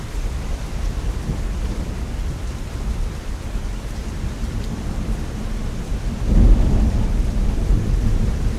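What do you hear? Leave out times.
Thunderstorm: steady rain falling, with thunder rumbling low throughout.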